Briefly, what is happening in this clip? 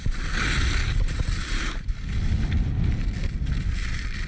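Salomon skis hissing and scraping over snow through a series of turns.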